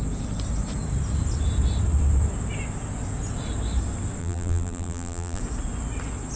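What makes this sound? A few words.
insects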